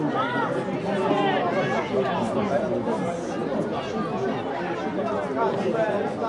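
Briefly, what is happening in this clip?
Chatter of several people talking over one another, close by, with no single voice standing out.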